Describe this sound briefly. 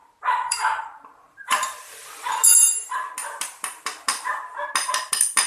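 Hand tools clinking and tapping on the metal housing of a motor unit as it is worked on: a run of irregular short metallic clicks and knocks, some ringing brightly.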